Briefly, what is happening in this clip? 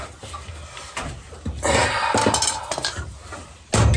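A screwdriver working at a stuck screw in a gas boiler's sheet-metal burner panel, with scraping and irregular sharp clanks of metal on metal.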